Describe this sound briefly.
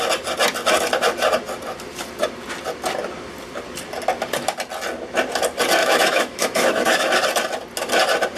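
Hand tool scraping rust off the rusted-out top of a metal electrical box in rapid back-and-forth strokes.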